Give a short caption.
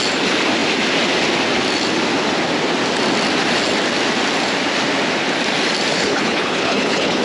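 Gulf surf breaking and washing up the sand, a steady rushing noise.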